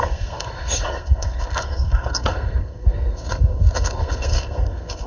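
A Bedlington whippet chewing and tearing at a stick on the forest floor: scattered cracks and snaps of wood, the sharpest about two seconds in, among rustling of dry leaves.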